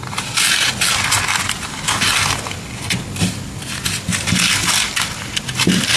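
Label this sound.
plastic bag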